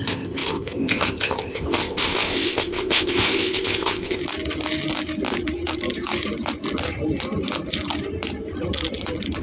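Raw basmati rice grains being crunched between the teeth, a quick irregular run of sharp cracks. Dry grains rustle in the middle as a hand scoops rice from a steel bowl.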